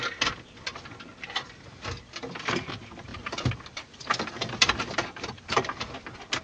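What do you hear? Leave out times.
Irregular clicks, taps and rustling of plastic connectors and a bundled wire harness being handled, as a double-DIN head unit is lifted and fed into the dash opening.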